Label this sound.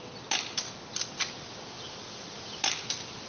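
airsoft pistol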